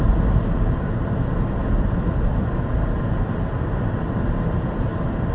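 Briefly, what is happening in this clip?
A steady low rumbling noise with a few slight swells in level and no distinct events.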